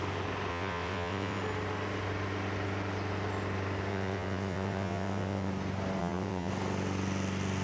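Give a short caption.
Road traffic: the engines of trucks, buses and cars run steadily.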